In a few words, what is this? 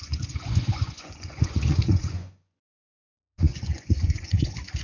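pond water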